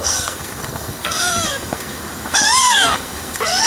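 A young kitten mewing: four thin, high-pitched mews, each rising then falling in pitch, the third the loudest and longest.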